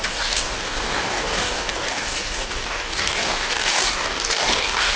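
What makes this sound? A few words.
ocean waves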